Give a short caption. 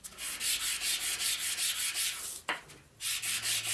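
A small metal engine part being hand-lapped face-down on worn 220-grit sandpaper stuck to a flat table.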